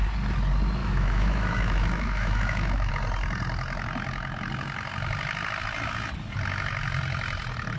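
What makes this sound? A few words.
tractor engine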